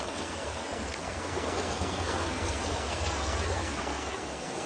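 A mountain river rushing over rocks in shallow riffles: a steady, even water noise. A low rumble sits under it and stops near the end.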